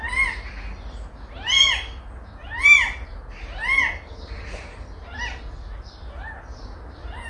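A young kitten mewing over and over: about seven short, high mews that rise and fall in pitch, roughly one a second, loudest in the first half.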